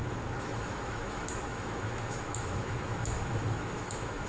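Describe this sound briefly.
Computer mouse clicking: about ten short, sharp clicks at irregular spacing, over a faint steady low hum.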